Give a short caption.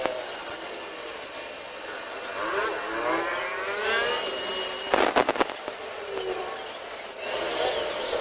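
Angle grinder cutting into the axle bearing lock collar on a Toyota Tamaraw FX rear axle shaft, to get the old bearing off. The grinder's whine rises and falls as the disc bites and eases.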